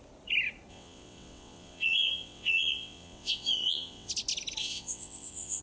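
Bird calls: a series of short separate chirps, several with sudden pitch jumps, then a rapid buzzy trill and a run of thin, very high notes near the end.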